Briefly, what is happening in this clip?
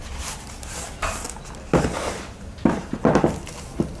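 Cardboard packaging and the power bank's soft wrapping being handled: quiet sliding and shuffling.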